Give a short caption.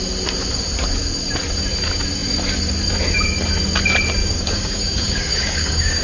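Forest insects droning steadily at a high pitch.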